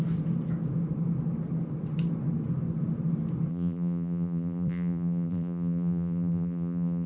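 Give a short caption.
Steady low hum of room background noise, with a few faint clicks and taps of a small FPV drone's frame and parts being handled.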